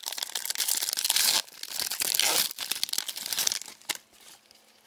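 Plastic wrapper of a Panini Contenders hockey card pack crinkling and tearing as it is opened, a dense crackle that dies down about four seconds in.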